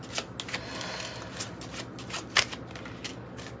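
A deck of oracle cards being shuffled by hand, with irregular soft slaps and clicks of the cards, and cards set down on a wooden table.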